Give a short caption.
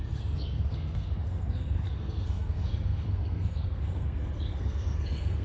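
Birds chirping over a steady low rumble.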